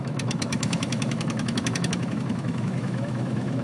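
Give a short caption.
Boat engine idling with a steady low hum.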